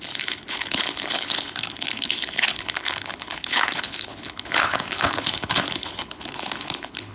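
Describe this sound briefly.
Wrapper of a 2019-20 Panini Mosaic basketball trading-card pack being torn open and crinkled by hand: a run of irregular crackles and rips.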